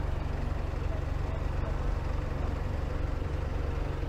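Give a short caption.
Steady low rumble with faint voices in the background.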